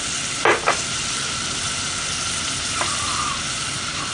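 Grated onion and carrot sautéing in oil in an aluminium pot, a steady sizzle, with two sharp knocks close together about a second in.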